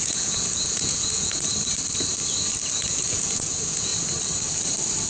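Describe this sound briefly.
Crickets or similar insects trilling: one high continuous trill.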